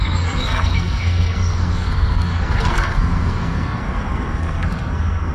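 Shallow creek water flowing and lapping steadily, over a low steady rumble, with a few faint ticks.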